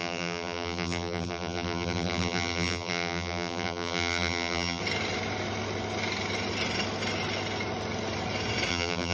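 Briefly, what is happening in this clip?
Floor-mounted electric wood lathe spinning a wooden handle blank while a hand chisel cuts into it: continuous scraping of the tool on the turning wood over a steady motor hum.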